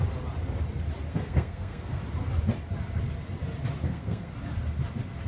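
Hong Kong Peak Tram funicular car running uphill on its rails, heard from inside the carriage: a steady low rumble with irregular clacks from the wheels and track.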